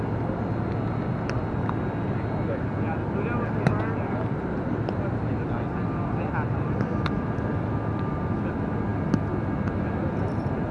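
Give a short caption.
A roundnet game.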